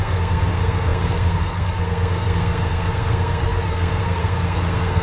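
Engine on a test stand running steadily: a continuous low mechanical hum with a faint steady whine above it. A couple of tiny high chirps come about one and a half seconds in.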